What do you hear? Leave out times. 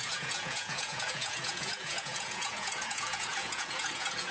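A crowd banging metal pots, pans and lids in a cacerolada: a dense, unbroken metallic clatter of many strikes at once, steady in loudness throughout.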